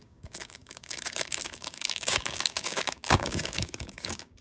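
O-Pee-Chee hockey card pack's foil wrapper being torn open and crinkled in the hands: a dense crackling that builds, with one sharp snap a little past three seconds in, and stops just before the end.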